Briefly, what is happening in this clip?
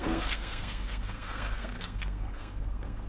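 Close-miked eating sounds: soft, wet chewing and mouth clicks from people eating dinuguan (pork blood stew) and rice by hand, scattered small clicks over a low steady hum.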